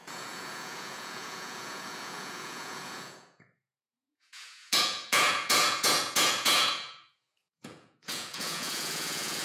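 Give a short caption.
Power tools at work on the metal parts of a vintage ice shaver during restoration, heard in a string of short clips that start and stop abruptly. Most are steady runs of a motor-driven tool.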